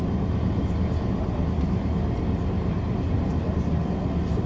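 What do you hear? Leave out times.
Diesel engine of a 1966 MAN railbus idling steadily as the railcar stands still.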